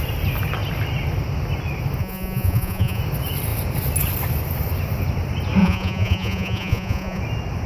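Outdoor background with no voices: a steady low rumble, faint high chirps here and there, and one brief low knock about five and a half seconds in.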